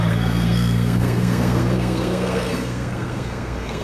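A motor vehicle's engine running, a steady low hum that is loudest for the first two seconds and then eases off.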